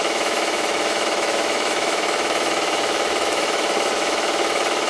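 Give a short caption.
Super 8 film projector running with a steady, rapid mechanical clatter.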